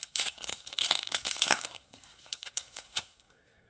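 The wrapper of an NBA Hoops trading-card pack being torn open and crinkled by hand. Dense crinkling thins to a few sharp crinkles after about two seconds and stops a little after three seconds.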